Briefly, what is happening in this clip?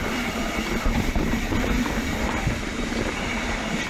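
Santa Cruz Hightower C carbon full-suspension mountain bike riding down a dirt singletrack: continuous rolling and rattling noise from tyres and drivetrain over the ground, with frequent sharp knocks and clicks over bumps and roots.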